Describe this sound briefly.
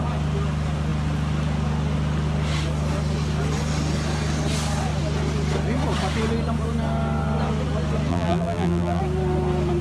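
A steady low engine hum, like a vehicle idling, runs throughout, with indistinct voices of people talking over it.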